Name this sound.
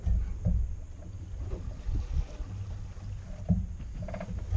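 sailboat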